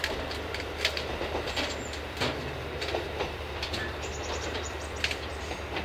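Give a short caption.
A long container freight train's wagons rolling past on a curve, wheels clattering over the rail joints in a dense, steady rumble.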